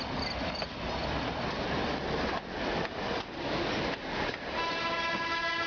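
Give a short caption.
Electric streetcar rolling past close by on its rails.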